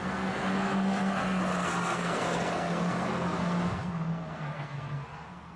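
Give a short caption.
Toyota Vitz GRMN hot hatch driving past on a race circuit under power.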